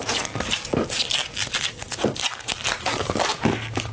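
An inflated 260 latex twisting balloon rubbed and squeezed between the hands: irregular squeaky rubbing and crinkling, with a few short squeaks.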